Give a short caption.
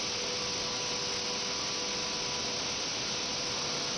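Machinery of a PET bottle recycling and washing line running: a loud, steady whooshing whir with a faint steady hum underneath, unchanging throughout.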